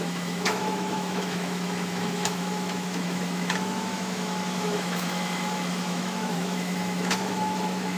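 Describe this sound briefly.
Hitachi Zaxis 200-5G excavator's four-cylinder diesel engine and hydraulics running steadily under load as the bucket digs and pushes soil, the engine note dipping briefly now and then as the load changes.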